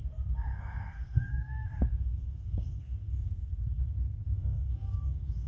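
A rooster crowing once, a held call about a second and a half long, over a steady low rumble. A short sharp crackle comes near the end.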